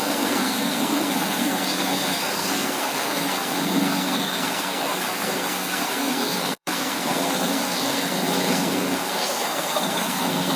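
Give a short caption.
Steady, fairly quiet rush of running water, like a small stream trickling, with a faint high tone that comes and goes.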